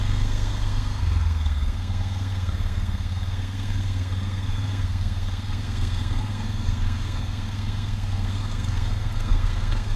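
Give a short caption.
Suzuki KingQuad ATV's engine running under way, heard from on board, with mild rises and dips in engine speed as the throttle changes.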